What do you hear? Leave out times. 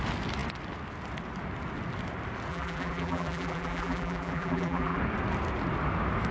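Storm-force wind buffeting an outdoor microphone.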